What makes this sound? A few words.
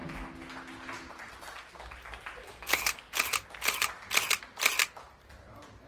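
camera shutter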